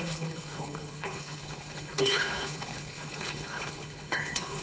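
Wooden spoon stirring a thick, sticky pickle mixture in a nonstick pan, with a few sharp knocks of the spoon against the pan about one, two and four seconds in, over a low steady hum.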